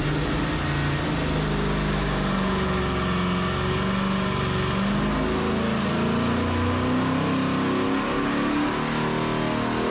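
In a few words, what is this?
V8 engine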